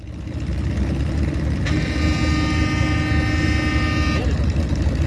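Antique tractor engines running with a steady low rumble, and a horn sounding one steady note for about two and a half seconds, starting about two seconds in.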